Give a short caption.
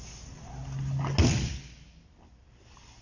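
Two backward break falls onto a jiu-jitsu mat: each ends in a sharp, loud slap as the arms hit the mat palm down.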